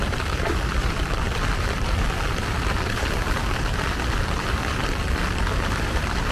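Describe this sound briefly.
Steady rain falling.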